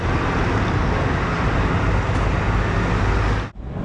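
Steady, loud rushing noise with a low hum, like a motor vehicle running; it cuts off abruptly near the end, leaving a quieter steady background.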